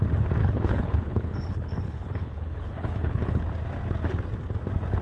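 Scooter riding along a road: its motor and tyre noise under heavy wind buffeting on the camera microphone.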